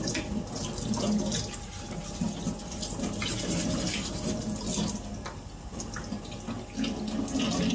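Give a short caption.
Tap water running into a stainless steel sink while a mud crab's shell is scrubbed clean with a stiff plastic bristle brush, the bristles scratching over the wet shell in short strokes.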